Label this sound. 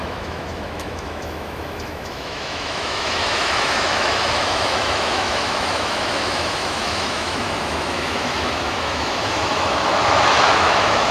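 jet engine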